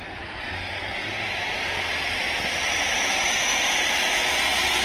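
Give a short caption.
Pyro Predator 'Maximum Velocity' firework fountain burning.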